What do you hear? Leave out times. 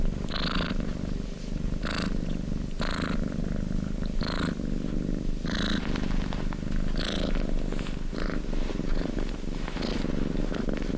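Cheetah purring.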